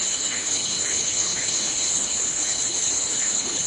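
Steady high-pitched insect chorus, a continuous shrill drone in two bands, with faint short chirps repeating every half second or so.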